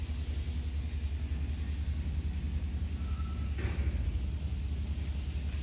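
Steady low rumble of a running engine or machine, with one short knock about four seconds in.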